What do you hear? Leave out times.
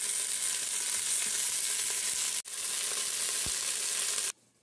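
Beef short ribs sizzling in hot oil as they brown in an Instant Pot's steel inner pot on sauté; the sizzle cuts off and restarts a few times.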